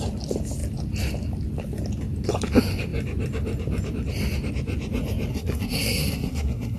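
A dog panting softly.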